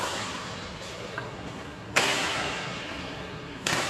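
Three sharp badminton racket hits on shuttlecocks, just under two seconds apart, each echoing in a large hall; the middle hit is the loudest.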